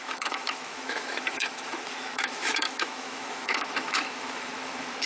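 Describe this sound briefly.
Record-player handling: scattered sharp clicks and knocks from the tonearm and stylus over a spinning 45 rpm single, over a faint steady hum.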